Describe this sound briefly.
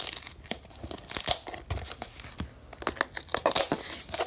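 Phone packaging being opened by hand: a paper seal tearing and cardboard and paper rustling and sliding, in two longer stretches, with scattered sharp clicks and taps as the box and phone are handled.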